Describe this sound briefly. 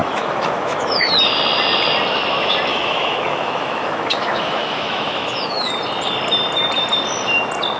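Red-winged blackbirds singing and calling.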